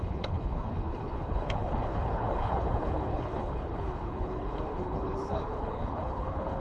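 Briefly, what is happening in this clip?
Steady rushing wind on the microphone, heaviest in the low end, with faint voices underneath.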